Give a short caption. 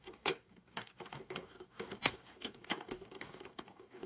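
Hands handling and pulling toy pieces out of a cardboard box insert: irregular scraping and tearing of cardboard with many light plastic clicks and taps.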